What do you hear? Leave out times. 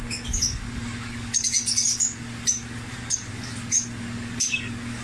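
Caged lovebirds chirping.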